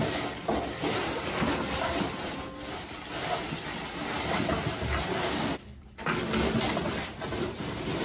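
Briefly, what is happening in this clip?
Artificial Christmas tree branches rustling and scraping as they are pulled out of a cardboard box and brush against it, with small knocks.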